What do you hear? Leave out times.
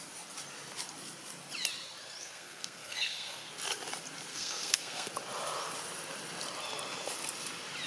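A few sharp clicks and short falling high chirps.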